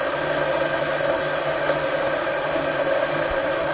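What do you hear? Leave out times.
Milk boiling in a double-walled stainless steel milk boiler on a stove hob: a steady rushing hiss that does not change.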